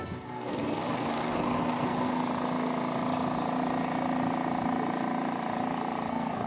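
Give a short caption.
Small 2.5 hp outboard motor pushing a loaded inflatable catamaran.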